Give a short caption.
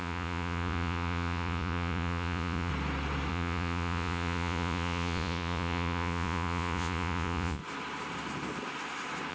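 Heavy diesel engine of a Dongfeng dump truck running.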